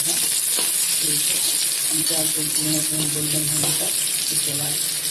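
Chopped onions sizzling in hot mustard oil in an iron kadhai, with a steady hiss. A slotted metal spatula stirs them, knocking against the pan a few times.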